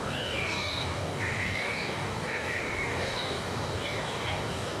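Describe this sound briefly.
Steady rush of a cascading waterfall, with birds chirping and whistling over it.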